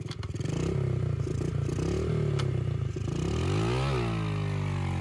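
Honda XR70R pit bike's small single-cylinder four-stroke engine revving hard. The revs dip sharply about four seconds in and then climb again: a clutchless pit-bike start, revved with the shifter held up and then let down into first gear.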